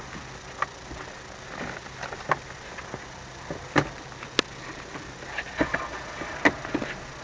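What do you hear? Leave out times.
Handling noise from a handheld camera: irregular sharp clicks and knocks over a steady background hiss.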